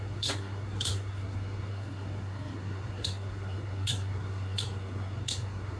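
Small sharp clicks from a lamp socket's turn-knob switch and its metal parts being worked by hand, about seven clicks at uneven spacing, over a steady low hum.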